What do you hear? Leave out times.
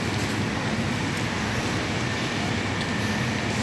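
Steady outdoor urban background noise: an even low rumble with hiss, with no single event standing out.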